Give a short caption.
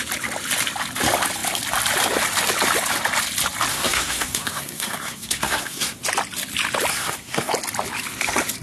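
Bare feet wading and splashing through shallow water in quick, irregular steps, with leafy rustling as they push into water hyacinth.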